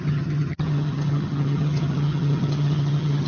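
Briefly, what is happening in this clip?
Combine harvester engine running steadily at an even pitch, broken off abruptly a few times.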